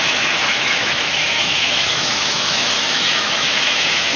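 Whole tilapia frying in hot oil in a pan: a steady sizzle.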